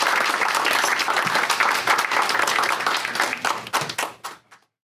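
Small audience applauding, the clapping thinning to a few last claps and stopping about four and a half seconds in.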